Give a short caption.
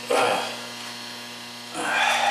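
A winter boot being worked off a foot.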